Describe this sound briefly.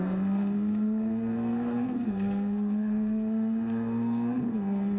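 Renault Clio Ragnotti Group N rally car's 2.0-litre four-cylinder engine heard from inside the cabin, accelerating with the revs climbing.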